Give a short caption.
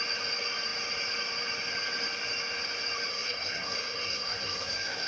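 Manual metal lathe turning an aluminum pulley, the tool taking a facing cut.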